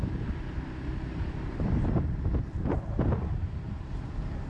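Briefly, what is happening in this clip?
A vehicle driving along a road.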